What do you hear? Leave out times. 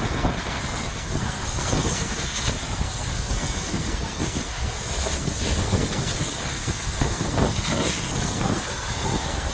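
Wind buffeting an action camera's microphone during a fast run down a groomed piste, mixed with the scrape of a snowboard's edges on hard-packed snow. The rushing noise is loud and steady throughout, with an uneven flutter.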